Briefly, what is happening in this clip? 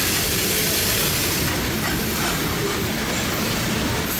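Horn of a BNSF GE ES44C4 freight locomotive sounding several long blasts as the train nears a grade crossing, over the low rumble of the diesel engines. After the locomotives pass, loaded iron-ore hopper cars roll by with a steady, loud clatter of steel wheels on the rails.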